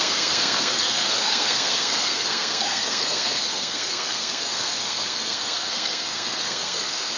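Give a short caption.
Heavy rain falling steadily onto a wet yard, a dense, even hiss of a downpour.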